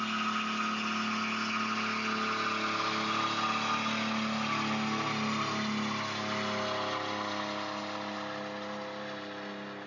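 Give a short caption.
Ford Mustang doing a burnout: the engine is held at high revs at a nearly steady pitch while the spinning rear tyres squeal.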